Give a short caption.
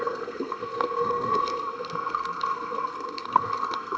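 Underwater ambience picked up by an action camera held below the surface: a steady, muffled wash of water noise full of small crackling clicks, with a few sharper clicks along the way.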